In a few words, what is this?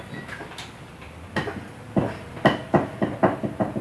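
tool handling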